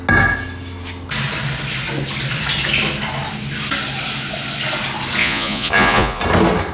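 Kitchen mixer tap running into a stainless steel sink while a glass is rinsed. The water starts about a second in, after a single sharp knock, and a few clinks and clatters of glass and dishes come near the end.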